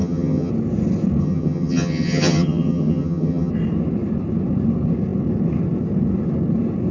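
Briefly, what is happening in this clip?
Steady low background rumble.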